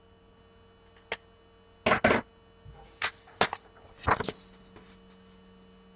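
Soft pastel worked on paper: a sharp click a little over a second in, then a handful of short scratchy strokes over the next few seconds. A faint steady mains hum runs underneath.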